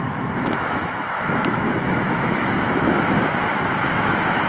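An EN57ALc electric multiple unit approaching on the track, its running noise a steady rumble that grows slowly louder.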